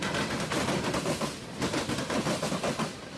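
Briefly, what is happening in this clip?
Norfolk Southern freight cars rolling past at close range, steel wheels clattering rapidly on the rails.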